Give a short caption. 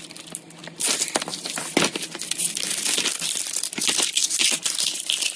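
A large folded paper poster calendar being handled and folded up: paper rustling and crinkling, with sharp crackles throughout.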